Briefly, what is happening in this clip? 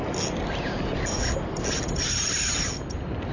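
Fishing reel cranked in short spurts as a lure is worked back, each turn a brief high gear whir.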